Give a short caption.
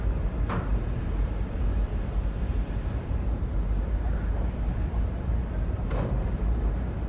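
Steady low rumble of the Coho ferry's engines running.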